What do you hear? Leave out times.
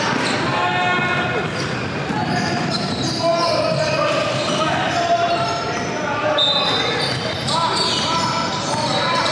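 Basketball game in a gymnasium: a ball bouncing on the hardwood court amid voices of players and spectators, echoing in the large hall, with several brief high-pitched squeaks or tones.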